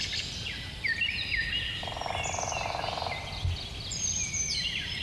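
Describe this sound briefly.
Dense chorus of songbirds singing overlapping chirps and trills, over a steady low rumble.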